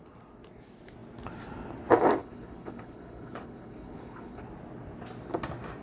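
Hands handling a plastic action figure and standing it on a tabletop: faint clicks and rustles, with one brief louder sound a little over one and a half seconds in and a couple of small clicks near the end.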